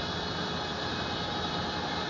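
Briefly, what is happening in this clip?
Six-unit Solna Distributor web offset printing press running: a steady mechanical noise with several faint whining tones held throughout.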